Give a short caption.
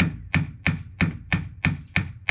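Gear puller being worked to draw the press-fit drive gear off a Bendix air compressor.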